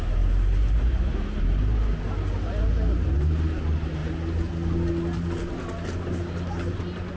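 City street ambience: a low traffic rumble, with a steady engine hum setting in about halfway through, under passers-by talking.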